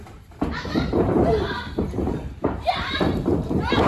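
Women wrestlers crying out and shouting in long, wavering yells during a grappling exchange, with a few sharp knocks of bodies on the ring.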